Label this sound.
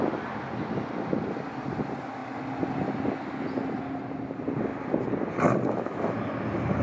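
car engine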